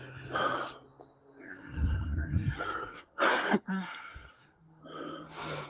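A person breathing hard: a few sharp, hissing breaths, each about half a second long, with a faint low hum underneath.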